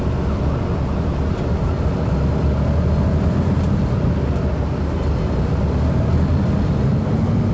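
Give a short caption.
Inside a NovaBus RTS-06 city bus, its Detroit Diesel Series 50 engine and Allison V-731 automatic transmission drone steadily as it drives.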